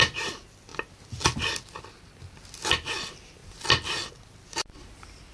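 Knife slicing green chili peppers on a wooden cutting board: a slow, irregular series of sharp knocks as the blade strikes the board, stopping about four and a half seconds in.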